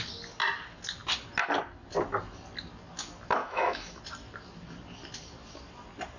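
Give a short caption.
A knife cutting a bratwurst and its bun on a cutting board: a string of irregular clicks and taps.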